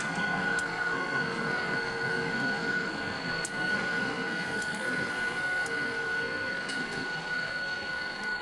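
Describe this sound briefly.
Diesel-electric locomotive idling: a steady engine hum with a constant high whine.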